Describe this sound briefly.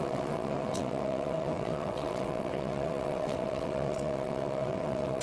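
Kintetsu electric train running, heard from inside the car: a steady rumble of wheels on the track.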